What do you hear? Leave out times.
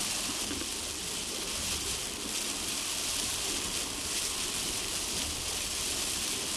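Heavy rain on a car driving along a highway: a steady rush of rain and spray over low tyre and road rumble.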